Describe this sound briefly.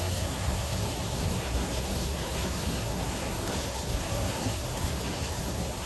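Fountain water falling from the jets and splashing steadily into the basin, a continuous rain-like hiss with a low rumble underneath.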